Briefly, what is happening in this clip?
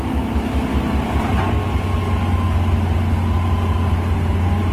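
Hitachi EX220LC excavator's diesel engine running steadily with a fast, even throb while the machine swings and moves on its tracks, with a few clanks from the tracks and undercarriage.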